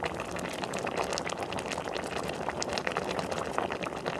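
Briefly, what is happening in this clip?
A pot of spicy red braising broth with radish and onion boiling: a steady, dense bubbling crackle.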